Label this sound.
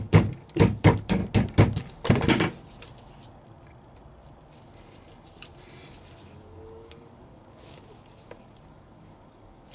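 hammer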